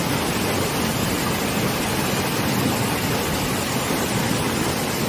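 Waterfall plunging from a height into a rocky valley: a steady, unbroken rush of falling water. The flow is lower than usual after days without rain.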